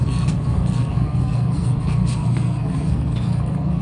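A person chewing crunchy Flamin' Hot Cheetos with the mouth close to the microphone, a few faint crackly crunches, over a steady low hum.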